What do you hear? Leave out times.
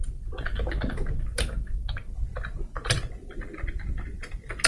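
Typing on a computer keyboard: quick runs of keystrokes with short pauses, and a few louder single key strikes.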